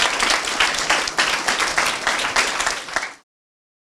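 Audience applauding, the clapping thinning and fading before it cuts off a little over three seconds in.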